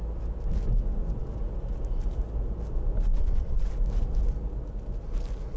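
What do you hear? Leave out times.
Road and engine noise of a moving car, heard inside the cabin: a steady low rumble.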